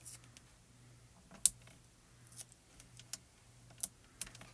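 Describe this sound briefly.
Small sounds of hands working with paper craft supplies: scattered clicks, taps and rustles, with a few short runs of snipping as small scissors cut foam tape.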